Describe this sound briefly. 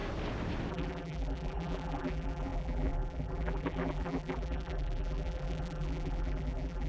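Wind buffeting the microphone over the steady low rumble of a boat underway, with waves rushing and splashing against its hull.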